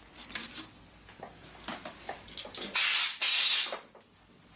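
A few light clicks and taps, then two short hissing bursts of spray, each about half a second, close together.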